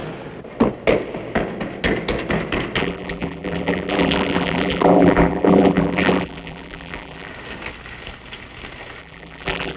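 Footsteps echoing in a concrete storm-drain tunnel: a run of sharp, irregular steps, with two heavier thuds about five seconds in, then only faint scattered taps.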